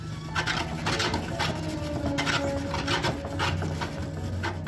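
Wooden pet exercise wheel scraping and rubbing as a puppy moves on its track, in short irregular rasping strokes roughly twice a second.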